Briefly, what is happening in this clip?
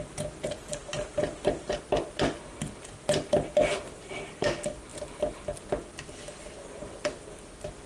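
A spatula stirring sourdough starter of flour and water in a clear container, mixing in the flour, with irregular clicks, knocks and scrapes as it hits and rubs the container's sides.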